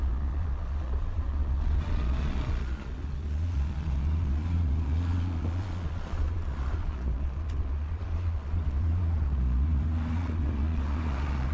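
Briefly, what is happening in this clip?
Opel Manta GT/E's four-cylinder engine running on the move, with a heavy low rumble. Its pitch rises several times under acceleration and drops back between rises, as it pulls through the gears.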